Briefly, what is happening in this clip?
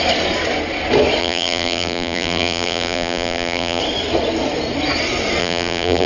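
Radio-controlled off-road race cars running on a clay track: high-pitched motor whines that rise and fall as they pass, over tyre noise, with several short knocks.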